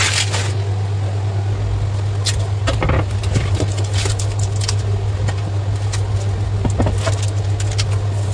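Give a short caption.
Plastic self-adhesive vinyl film rustling and crinkling as it is handled and smoothed down by hand onto a countertop, with scattered sharp crackles and taps over a steady low hum.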